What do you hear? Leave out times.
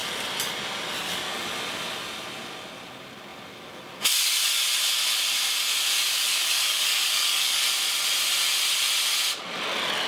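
Oxy-fuel cutting torch hissing steadily while it heats and cuts steel plate, louder in several long stretches.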